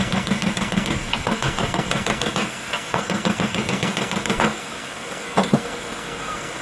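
Rapid sharp metal knocking on a driveshaft clamped upright in a bench vise, about eight knocks half a second in two runs broken by a short pause, then a few single knocks near the end.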